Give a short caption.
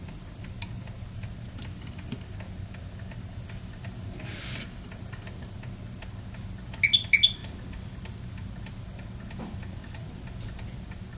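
Tiny AliExpress brushless motor and drivetrain of a small RC rock crawler running at a slow crawl: a faint steady whir with rapid, even ticking as the shaft turns, which the owner puts down to a bent motor shaft.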